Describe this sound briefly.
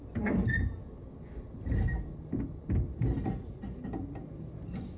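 Tobu 10030 series electric train: a run of clunks and knocks over a low steady rumble.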